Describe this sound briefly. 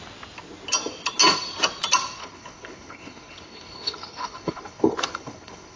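Metal clanks, scrapes and clicks from a stainless steel stovepipe chimney being fitted and fastened together. The sounds come in irregular bursts, some of them quick runs of sharp clicks, with quiet gaps between.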